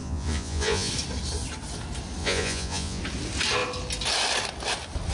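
A homemade tin-can stove is handled and set down: a click and a few short ringing knocks of thin sheet metal. Then dry sticks scrape and rattle against the can as they are pushed into it.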